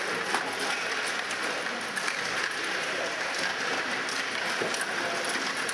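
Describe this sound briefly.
Steady clatter of Stiga table hockey games: rods and plastic players clicking against pucks and rink boards across many tables in a busy tournament hall, with a murmur of voices underneath.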